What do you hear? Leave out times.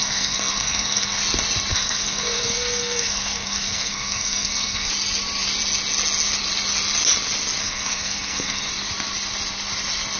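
A small LEGO train runs round a plastic track with a steady, faint, hiss-like whirr from its motor and wheels.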